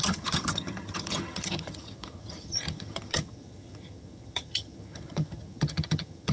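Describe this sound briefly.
Irregular clicks, taps and light rustling from hands handling clear stamps and a stamping platform, with a few sharper knocks scattered through.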